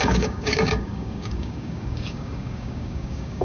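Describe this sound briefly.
Scattered metal clinks and knocks as rusty hinge bolts on a Big Green Egg's band hinge are loosened with a socket wrench and the loose bolts and nuts are set down on concrete pavers.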